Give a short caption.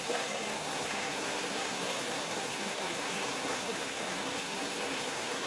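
Magimix food processor running steadily at full speed, its blade chopping peanuts and dates together into a still-dry, crumbly dough.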